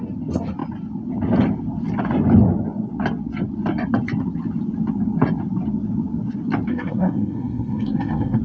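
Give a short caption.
A kitchen knife scraping carrots and tapping against vegetables and plastic tubs of washing water, with scattered short clicks and scrapes, over a steady low rumble.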